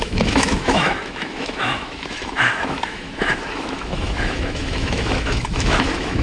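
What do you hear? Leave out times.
Enduro mountain bike riding fast down a rocky dirt trail: tyres rolling and crunching over dirt and stones, with the bike knocking and rattling over bumps. Long stretches of heavy wind rumble on the microphone come and go.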